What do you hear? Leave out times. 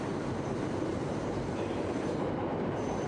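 Tokyo Metro Ginza Line subway trains running along the track: a steady rumble of wheels on rails, with a thin high wheel squeal that comes and goes.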